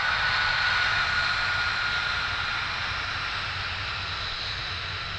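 The single Pratt & Whitney F135 turbofan of an F-35A taxiing at low power: a steady jet rush with a high whine that slowly falls in pitch, easing off a little toward the end.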